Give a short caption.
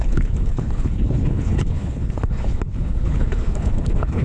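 Mountain bike riding fast over a gravel trail: wind rushes over the camera microphone, with the tyres on loose gravel and many small clicks and rattles from the bike.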